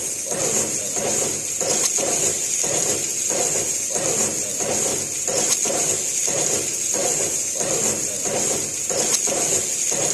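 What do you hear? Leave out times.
Automatic wok-tossing fryer stir-frying rice.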